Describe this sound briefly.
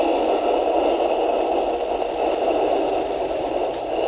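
Subway train at a station platform.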